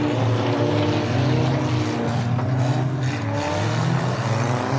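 Stock cars' engines revving hard, several at once, their pitches rising and falling as they run around the track.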